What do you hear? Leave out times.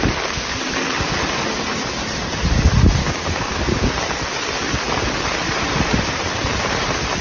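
Typhoon rain falling steadily on leaves, a constant hiss.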